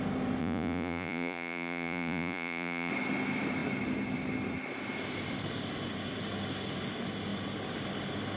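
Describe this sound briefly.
Helicopter turbine engines and rotors running, a steady whine over rotor noise. The sound changes abruptly several times as different shots are cut together.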